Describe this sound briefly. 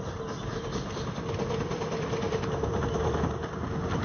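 Miniature steam locomotive hauling a passenger train, its steam hissing and running sound growing steadily louder as it approaches.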